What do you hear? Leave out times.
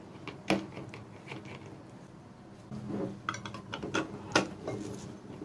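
Clinks and knocks of kitchen utensils and a glass jar as jam is ladled into the jar through a funnel and the jar is closed.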